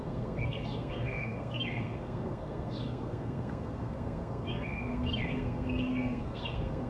Soundscapes > Urban
exterior deck 20250428 3
Part of my "home ambience journal" pack, documenting an urban location over time under different environmental conditions. See the pack description for more about this location and its sonic characteristics. The ambiance of the rear deck of a house in the Central Hill neighborhood of Somerville, Massachusetts, in the Boston region. Recorded on 2025-04-28 at about 15:50. It was a sunny, clear spring day, temperature 75F / 24C, low humidity. Audible elements:
birds: American Robin (Turdus migratorius), Downy Woodpecker (Dryobates pubescens), possibly House Sparrow (Passer domesticus).
distant traffic from the elevated I-93 highway
wooden windchime
motor vehicles on nearby streets
motors and fans
wind
Recorded with a Sony PCM-D50, with mics in the 120-degree (wide) position, using a windscreen. Processing: 2-octave highpass filter at 80Hz.
ambiance, ambience, massachusetts, boston, spring, field-recording, birds, somerville-ma